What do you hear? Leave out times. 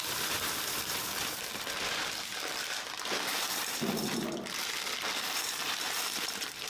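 Dry puffed rice, crushed instant noodles and roasted chickpeas poured from plastic packets into a steel pot, a steady dense patter of small hard pieces rattling against the metal.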